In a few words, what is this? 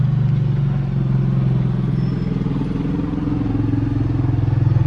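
ATV engine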